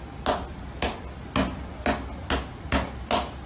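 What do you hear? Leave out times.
A cat's paw slapping against a person's open palm.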